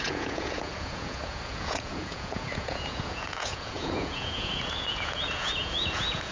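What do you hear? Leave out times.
Knife blade scraping and cutting into the trama layer of a tinder fungus: irregular light scrapes with a few sharp ticks.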